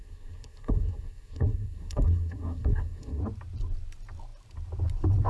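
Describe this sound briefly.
Water slapping and sloshing against a plastic sit-on-top kayak's hull, heard from a camera mounted on the kayak, with uneven low rumbling and frequent sharp knocks and clicks as the boat rocks.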